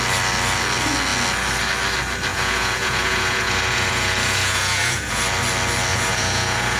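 Small handheld rotary tool running a felt polishing wheel against a plastic part, a steady motor whine. About four and a half seconds in, the pitch rises and gets louder, then drops briefly before settling back.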